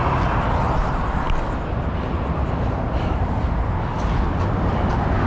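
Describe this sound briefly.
A motor vehicle engine running nearby, a steady low hum that shifts a little in pitch.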